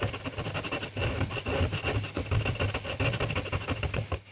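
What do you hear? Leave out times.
Hobby knife blade working a thin PVC strip on a cutting mat.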